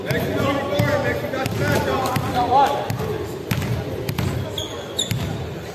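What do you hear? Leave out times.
A basketball bouncing repeatedly on a hardwood gym floor, mixed with indistinct voices of players and onlookers calling out.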